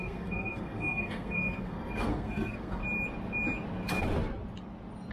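Train passenger-door warning beeping, a repeated high-pitched beep about twice a second, followed about four seconds in by the sliding doors closing with a thud, over the steady hum of the standing train.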